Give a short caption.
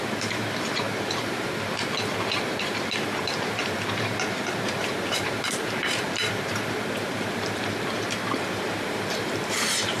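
Eating sounds: quiet, irregular small clicks and taps of chopsticks against a bowl.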